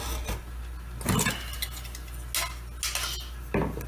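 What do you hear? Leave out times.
Utility knife drawn again and again along a metal square, cutting down through two layers of mahogany veneer: scraping strokes with sharp clicks of blade against steel, over a steady low hum.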